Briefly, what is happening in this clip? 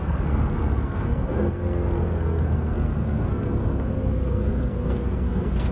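Mercedes C63 AMG's 6.2-litre V8 heard from inside the cabin, its pitch rising and falling again and again as it accelerates and eases off.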